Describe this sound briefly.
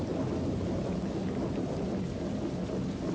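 Heavy storm noise.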